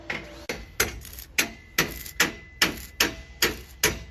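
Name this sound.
hammer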